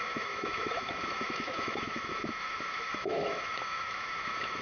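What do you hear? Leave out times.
Underwater sound: a steady high hum with a few short bursts of bubbling, crackling noise.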